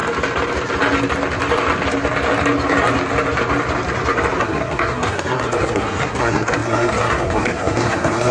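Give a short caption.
Steam road roller engines running as the rollers drive past, a fast, even mechanical clatter and chuff from the engine's motion. The sound grows steadily louder as a roller comes close.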